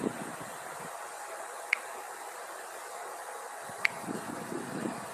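Steady background noise with soft rustling near the start and again near the end, and two short sharp clicks about two seconds apart.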